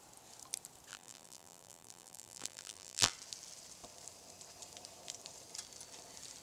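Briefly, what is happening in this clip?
Wood campfire crackling.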